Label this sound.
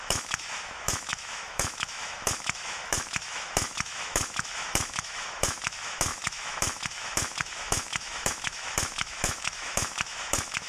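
rifle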